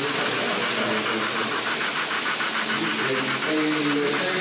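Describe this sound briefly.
Model railway train running on a layout.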